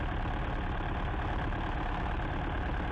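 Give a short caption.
1979 David Brown 996 tractor's 3.6-litre four-cylinder diesel engine running loud and steady under the load of a two-furrow plough.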